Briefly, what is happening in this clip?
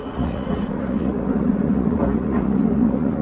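MT-4000 diesel railcar at a station stop.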